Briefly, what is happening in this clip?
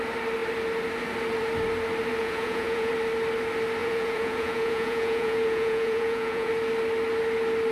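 Steady, loud machinery hum with one strong constant tone and fainter higher tones over a noisy drone, unchanging throughout.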